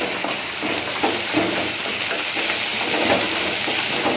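Chopped onion and green bell pepper sizzling in hot oil in a nonstick wok while a wooden spatula stirs them, with a few light taps and scrapes of the spatula against the pan.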